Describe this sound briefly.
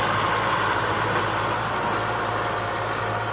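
Kubota M6040 tractor's four-cylinder diesel engine running steadily under load while pulling a rear rotary tiller through dry, cloddy soil.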